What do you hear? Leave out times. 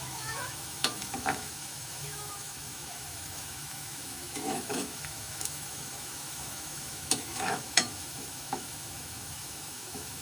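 Sliced onions frying in oil in a metal pan with a steady, gentle sizzle, browning toward light brown. A metal ladle scrapes and clinks against the pan at irregular moments as the onions are stirred.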